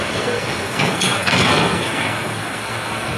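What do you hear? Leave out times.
Moving passenger train heard from an open coach door: a steady rumble of the wheels on the rails, broken by several sharp clacks as they pass over rail joints.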